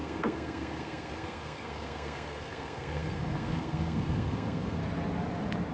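Car door being opened by its chrome handle: two sharp clicks about half a second apart as the handle is pulled and the latch releases. A low steady rumble of background noise rises about two and a half seconds in.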